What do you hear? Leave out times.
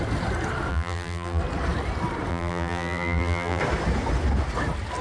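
Log flume boat moving along its water channel: steady rushing of water with wind rumbling on the microphone.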